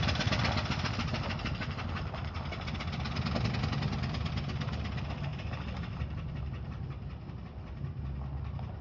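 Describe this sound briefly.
A Ford 4.6-litre V8 running steadily at a low idle.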